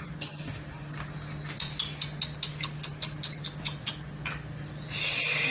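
Light clicks and taps of plastic toy dishes and toy food being handled on a table, followed a little after four and a half seconds in by a louder scraping rustle as the plastic plates are gathered up.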